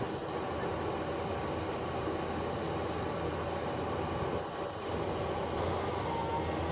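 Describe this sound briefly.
JCB 3DX Super backhoe loader's diesel engine running under load as the backhoe arm works, with thin squealing tones that waver in pitch.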